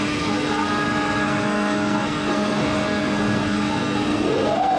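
Small five-axis CNC router carving a bust, its spindle running with several steady whining tones over a hiss of cutting. About four and a half seconds in, a brief tone rises and falls.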